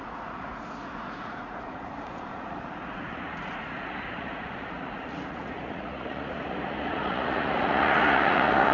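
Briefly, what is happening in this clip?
Engines of an arriving aircraft, growing louder as it approaches and passes low overhead.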